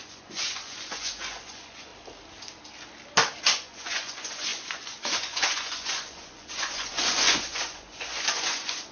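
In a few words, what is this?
plastic bag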